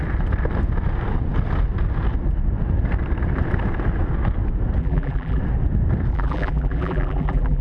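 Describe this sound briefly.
Downhill mountain bike ridden fast down a dirt forest trail: wind buffets the camera microphone while the tyres run over dirt and stones and the bike rattles with many sharp knocks throughout.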